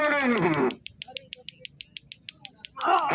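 A voice calling out for about a second. Then comes a quick, even run of sharp high ticks, about seven a second, for nearly two seconds. The voice starts again near the end.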